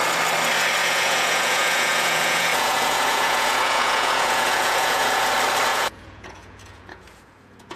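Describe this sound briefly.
Small bench belt sander running with a steel pinion bearing race pressed against the belt, grinding down its outside so the race will slide in and out of the bore as a setup race for adjusting pinion depth.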